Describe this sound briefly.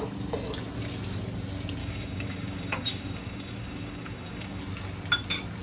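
Thinly sliced red onions frying gently in oil in a wok, stirred with a wooden spatula.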